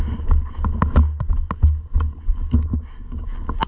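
Body-worn camera jolted by a soldier moving on foot with a rifle: heavy, uneven low thumps of footsteps and handling, with rattling clicks of gear. A single sharp gunshot cracks near the end.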